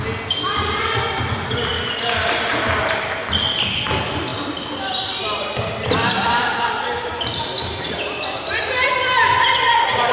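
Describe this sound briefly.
Sounds of a live basketball game in an echoing sports hall: players' voices calling out over one another and the ball bouncing on the wooden court.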